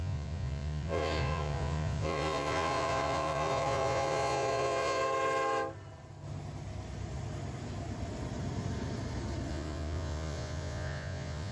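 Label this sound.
freight train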